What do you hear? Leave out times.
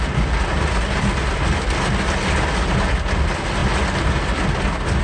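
Torrential rain drumming on a car's roof and windscreen, heard from inside the cabin as the car drives through the storm: a loud, dense, steady noise with a strong low rumble.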